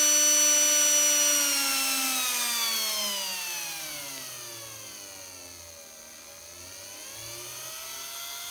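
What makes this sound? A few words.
electric motor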